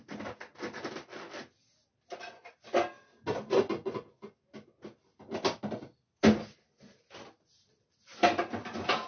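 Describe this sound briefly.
Dishes clinking and clattering as they are handled and put away, in irregular knocks and clinks.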